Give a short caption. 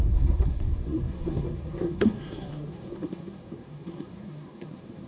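Handling noise as a boxed portable compressor is lifted and carried.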